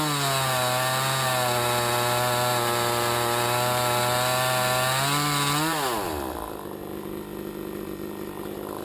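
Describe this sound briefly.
Radley 50cc Chinese-clone two-stroke chainsaw cutting into a pine log at high revs, the engine pitch dipping several times as the chain bogs in the cut.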